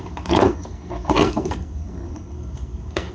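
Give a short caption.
Irregular clicks, crackles and rustles of a cardboard-and-clear-plastic action figure window box being handled and opened.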